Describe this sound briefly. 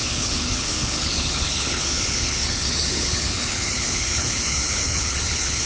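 Aerosol foam interior cleaner fizzing on a door panel: a steady, even hiss as the bubbles pop.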